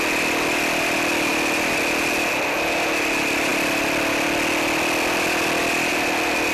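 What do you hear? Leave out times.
Quad bike (ATV) engine running while riding, loud and close, its pitch shifting a little with the throttle, with a steady high whine and a constant rushing noise underneath.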